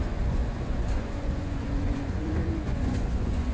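Inside a Transbus single-deck bus on the move: steady low engine and drivetrain rumble with rattles from the body. A thinner tone rises and falls briefly around the middle and again near the end.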